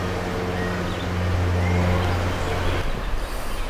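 A steady low hum that cuts off abruptly about three seconds in, with faint bird chirps over it; after the cut there is a rougher, uneven rustling noise.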